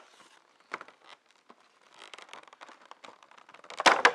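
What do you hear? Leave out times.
Hands handling the clear plastic tray and packs of a Pokémon TCG Trainer Kit.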